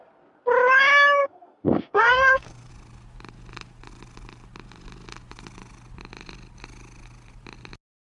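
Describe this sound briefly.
Domestic cat meowing, about eleven short meows that each rise in pitch. They come in clusters.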